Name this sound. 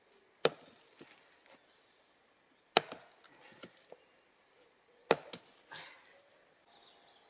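wood knocking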